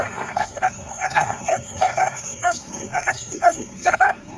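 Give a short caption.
Quail calls played from a lure speaker.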